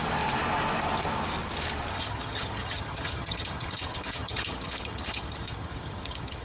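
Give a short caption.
Ratchet wrench turning the rocker-shaft bolts on a Nissan H20 engine's cylinder head, clicking in irregular runs.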